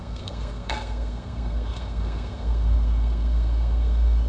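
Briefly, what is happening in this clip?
Handling sounds of a bamboo mouth harp being picked up and readied: a few sharp clicks and taps over a low rumble.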